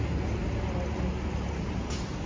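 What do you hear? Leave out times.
Steady city street traffic noise.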